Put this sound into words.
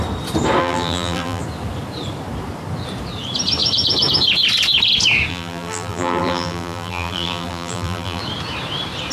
Soundscapes > Nature
A bird, a horse and a gust of wind
Birds sing in a tree, a huge gust of wind blows through, and then a horse brays.